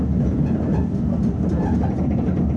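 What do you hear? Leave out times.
Modernized Tatra T3 tram running along the track, heard from on board: a steady low rumble of the car's running gear on the rails.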